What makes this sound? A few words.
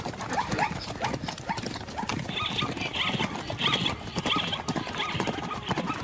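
zebra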